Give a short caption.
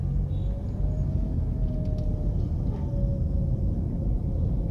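Low, steady rumble of a car's engine and tyres heard from inside the cabin as it creeps forward at low speed, with a few faint clicks.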